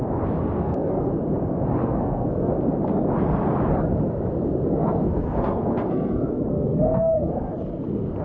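Whitewater rapids rushing loudly around a kayak, with the splash of paddle strokes cutting in here and there.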